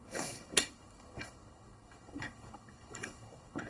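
K'nex plastic rods and connectors clicking and scraping as they are pushed together by hand on a wooden tabletop: a handful of small, separate clicks with brief rustles, the sharpest about a second in.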